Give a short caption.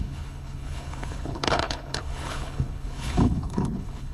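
Hand screwdriver backing out the screws of a car door speaker, with scattered clicks, light knocks and short scrapes of plastic and metal as the speaker is handled and pulled from its mount, over a steady low hum.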